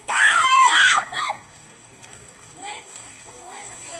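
A loud, high-pitched excited voice, lasting about a second, over water splashing in a pool, followed by fainter voices.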